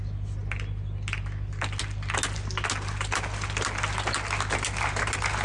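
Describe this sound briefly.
Spectators applauding at a tennis match.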